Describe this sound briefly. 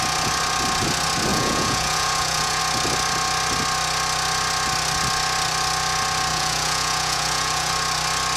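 Small gas engine of a Countyline 25-ton hydraulic log splitter running steadily.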